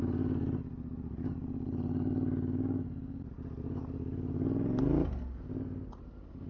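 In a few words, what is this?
motorcycle engine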